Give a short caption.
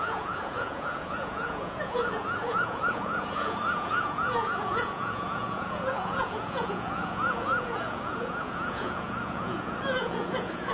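Emergency vehicle sirens sounding together.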